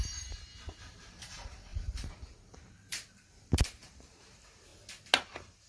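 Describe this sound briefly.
Kitchen handling noise: about six scattered knocks and clicks over a faint background.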